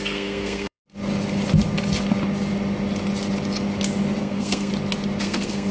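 Cardboard and plastic packaging of a GoPro Hero 10 box being opened by hand: faint rustles and small clicks, with one sharp knock about one and a half seconds in, over a steady low hum.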